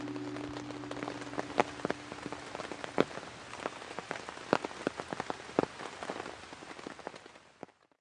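Steady rain falling on a tent's rainfly, with single heavy drops striking the fabric now and then. The rain fades out near the end.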